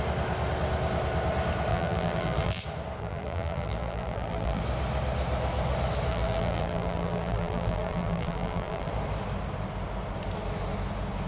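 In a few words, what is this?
diesel locomotive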